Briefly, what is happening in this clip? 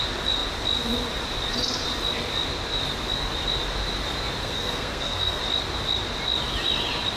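Summer insects calling. First there is a rapidly pulsing high trill.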